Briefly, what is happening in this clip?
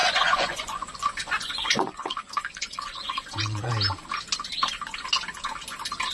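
Water splashing and dripping with irregular knocks and clicks.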